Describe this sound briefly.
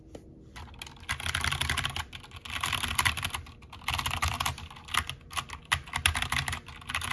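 Royal Kludge RK61 mechanical keyboard with PBT Cherry-profile keycaps being typed on, in bursts of rapid keystrokes separated by short pauses.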